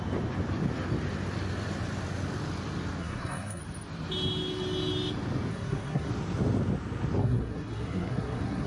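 Steady road and traffic noise heard from a moving two-wheeler riding through city traffic. A vehicle horn sounds for about a second halfway through.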